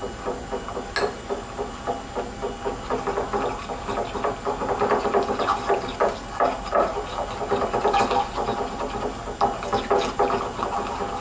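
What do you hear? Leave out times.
A paintbrush handle stirring a thick mix of glue and powdered pigment in a small glass bowl: irregular light ticks and scrapes of the handle against the glass.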